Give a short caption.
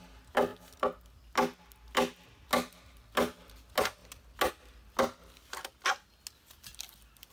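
Machete chopping into a green bamboo pole.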